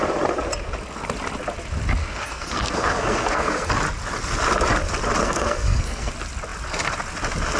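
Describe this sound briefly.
Mountain bike riding fast down a dirt trail covered in dry leaves: tyres rolling over dirt and leaves, the bike rattling and knocking over bumps, and a low wind rumble on the camera microphone.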